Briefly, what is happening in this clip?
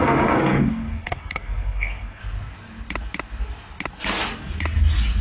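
Computer mouse clicks: eight sharp clicks, mostly in quick pairs of double-clicks.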